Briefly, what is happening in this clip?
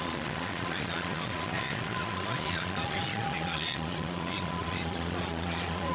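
Busy street ambience: steady traffic rumble from the road alongside, with people talking in the background.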